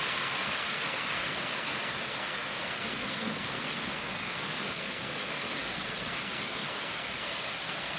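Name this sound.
rain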